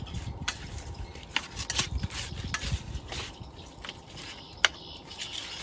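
Cooking over a wood fire: scattered sharp clicks and crackles over a low rumble, the sharpest click a little over four and a half seconds in, with faint liquid and pot sounds.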